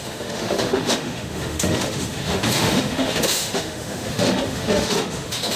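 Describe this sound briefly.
JCB backhoe loader breaking down a brick-and-concrete shop front with its bucket: irregular knocks and crashes of masonry and falling rubble over the machine's diesel engine running.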